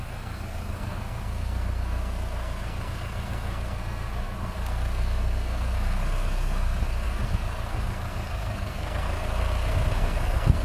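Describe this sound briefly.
Zetor 7011 tractor's four-cylinder diesel engine running steadily.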